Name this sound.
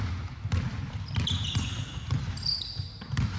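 basketball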